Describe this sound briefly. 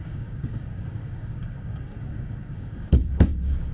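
Small nails being hammered into a thin fibreboard panel on a chipboard drawer box.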